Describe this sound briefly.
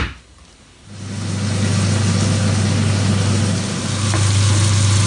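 Kitchen knife slicing courgette on a wooden chopping board.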